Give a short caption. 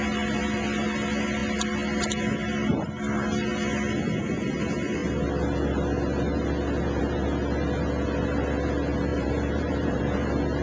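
Motorboat engine running steadily under way.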